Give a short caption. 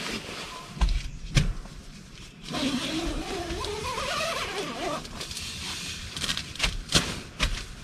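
Rustling of nylon tent fabric and sleeping bags, with shuffling, low thumps and sharp clicks, as a person moves about inside a tent and crawls out through the door.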